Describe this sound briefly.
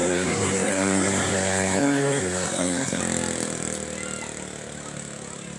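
An engine passing close by.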